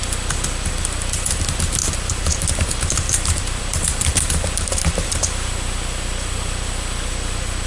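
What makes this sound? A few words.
computer keyboard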